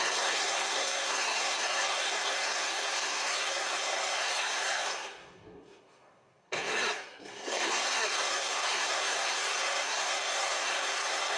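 Sharpening stone being lapped flat on plate glass with loose 90-grit silicon carbide grit: a continuous gritty scraping that stops for about a second and a half around five seconds in, then starts again.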